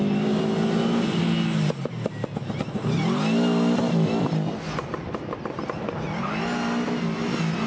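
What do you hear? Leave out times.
Subaru Impreza's flat-four boxer engine driven hard, its pitch climbing under acceleration and dropping off on each lift or gear change, over and over as the car is thrown through a twisty course.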